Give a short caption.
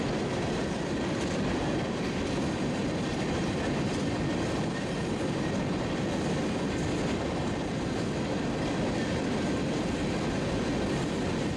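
Union Pacific freight train of coal gondola cars rolling past at a steady pace: the continuous rumble and clatter of steel wheels on the rails.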